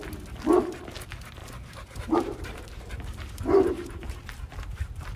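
A dog barking in a few short single barks, spaced a second or more apart.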